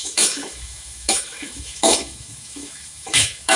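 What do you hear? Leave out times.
A metal utensil stirring in a metal cooking pot, clanking sharply against it at irregular intervals.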